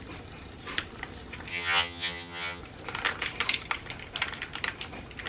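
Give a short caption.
Foil icing pouch and clear plastic piping bag crinkling as they are handled and the icing is squeezed from one into the other: a run of small, irregular crackles and clicks.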